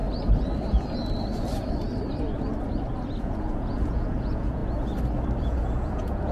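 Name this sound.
bird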